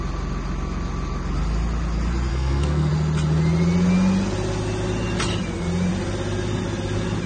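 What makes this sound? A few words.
tractor engine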